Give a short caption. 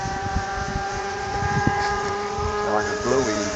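Electric radio-control model warplane flying overhead: its motor and propeller give a steady buzzing whine that slowly sinks in pitch.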